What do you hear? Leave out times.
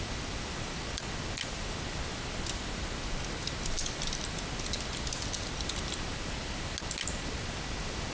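Typing on a computer keyboard in short runs of soft key clicks, with several sharper single clicks scattered between them, typical of a mouse button.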